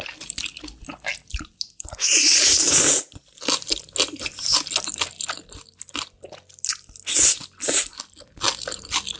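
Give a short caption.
Close-miked eating of black bean sauce noodles (jjajangmyeon): noodles slurped off a wooden spoon and chewed wetly, in irregular bursts.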